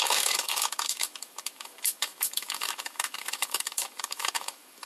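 Plastic wax-melt packaging being handled and sorted in a box: irregular crinkling and rattling with quick sharp clicks, the sharpest about two seconds in.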